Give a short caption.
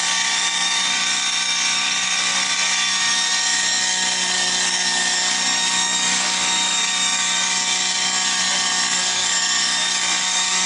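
Radio-controlled scale model helicopter, a Heli-Baby replica, hovering low: its motor and rotor give a steady whine at a nearly fixed pitch.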